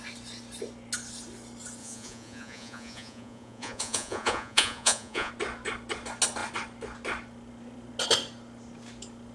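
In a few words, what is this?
cookware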